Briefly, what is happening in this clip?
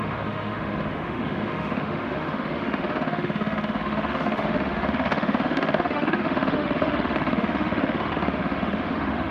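Helicopter flying overhead with a steady rotor and engine noise.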